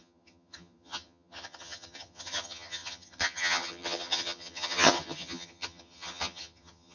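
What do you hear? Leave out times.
Foil wrapper of a basketball trading-card pack being torn open and crinkled as the cards are pulled out. A few light clicks come first.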